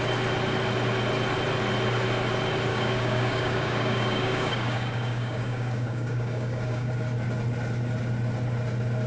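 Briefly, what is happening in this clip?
Metal lathe running while facing a brass valve part: a steady motor hum under a hiss of the tool cutting, with a few steady whining tones.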